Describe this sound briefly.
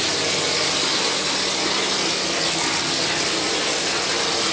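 Plaster spraying machine running steadily as gypsum plaster is sprayed onto a wall: a continuous hiss from the spray lance over the steady hum of the machine's pump and motor.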